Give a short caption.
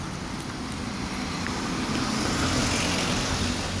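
Urban street traffic noise.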